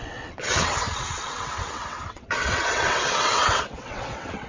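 A man blowing air by mouth into the valve of an inflatable paddling pool: long hissing exhalations of one to two seconds each, with short breaths in between.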